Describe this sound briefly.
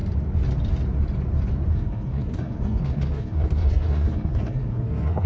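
Steady low engine and road rumble heard from inside a moving vehicle's cabin.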